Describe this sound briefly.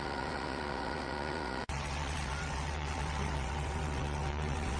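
Concrete boom pump truck's diesel engine running steadily while pumping concrete, a continuous mechanical drone.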